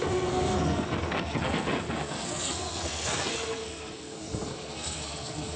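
WDG4 diesel locomotive passing close by at speed: a continuous engine rumble with the wheels clattering over the rails, loudest in the first half and easing off later.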